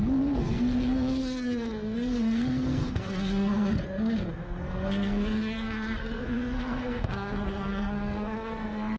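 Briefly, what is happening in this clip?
Rally cars' turbocharged four-cylinder engines at full throttle on a gravel stage, the engine note climbing and dropping again and again through gear changes as the cars pass.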